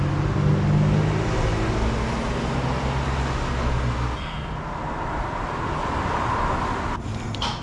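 Motor oil pouring from a plastic jug into a new spin-on oil filter to pre-fill it: a steady pour that cuts off abruptly near the end.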